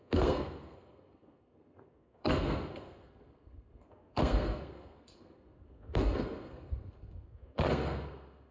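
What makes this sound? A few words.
fireworks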